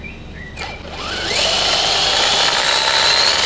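Brushless electric motor of a 3S RC car spinning its wheels on a roller dyno: near quiet at first, then from about a second and a half in a rising whine as the motor speeds up, settling into a steady high whine with rolling noise from the wheels and rollers.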